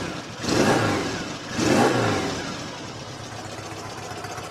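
1973 Norton Commando 850 Mk2's 828cc parallel-twin engine, revved in three quick blips of the throttle, then settling back to a steady tickover about two seconds in.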